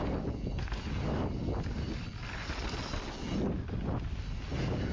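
Wind rushing over an action camera's microphone and mountain bike tyres rolling fast over a gravelly dirt trail, a constant low rumble that surges and dips with the terrain.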